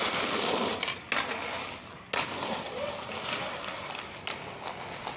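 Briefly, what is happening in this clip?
Skateboard wheels rolling on concrete, broken by sharp clacks of the board popping and landing. A steady low hum runs under the first part, and the sound changes abruptly a few times.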